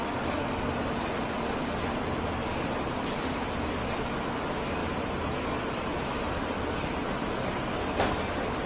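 Slat-chain spiral conveyor and its geared drive motor running under load with rolls aboard, a steady mechanical rumble, with a single knock near the end.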